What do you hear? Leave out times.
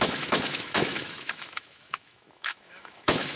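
Live rifle fire.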